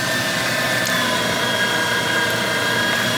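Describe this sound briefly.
Electric meat grinder running steadily as goose meat is fed through it: a constant motor whine made of several steady tones.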